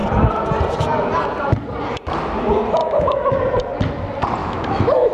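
Voices talking in a large indoor sports hall, with repeated dull thuds of a football bouncing and a single sharp knock a little over one and a half seconds in.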